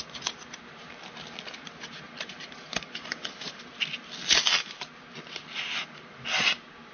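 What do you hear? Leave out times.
Mosaic football card box and packs being opened by hand: wrappers tearing and crinkling in irregular bursts, with clicks and scrapes of handling the cards.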